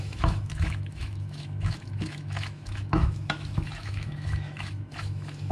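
Wooden spatula stirring a thick meat, mushroom and sour-cream mixture in a stone-effect nonstick pot, with irregular scrapes and knocks of the spatula against the pot, over a steady low hum.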